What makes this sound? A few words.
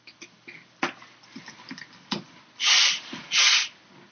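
breathing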